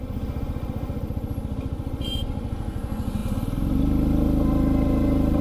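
Motorcycle engine running under way with a rapid, even low pulsing, heard from the rider's seat. About three and a half seconds in it gets louder and fuller, and a short click comes near the end.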